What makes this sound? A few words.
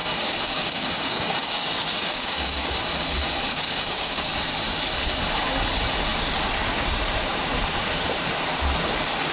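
hiss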